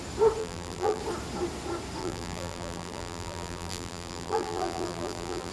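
An animal calling in short repeated calls: a group about half a second in, and another about four and a half seconds in.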